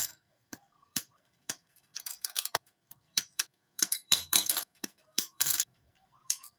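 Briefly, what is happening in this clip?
Hard plastic model-kit parts clicking and clattering in the hands as they are pressed and fitted together, in irregular sharp clicks with a few louder bursts of clatter.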